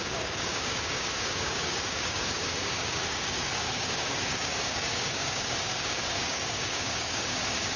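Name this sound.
waterfall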